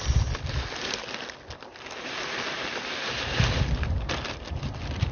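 Potting soil pouring from a plastic bag into a plastic planter, the bag crinkling as it is emptied, with gusts of wind rumbling on the microphone.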